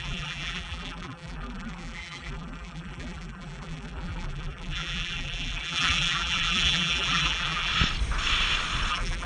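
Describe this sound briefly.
Small speedboat running fast over open sea: wind buffeting the microphone over the rush and slap of water on the hull and the low drone of the engine.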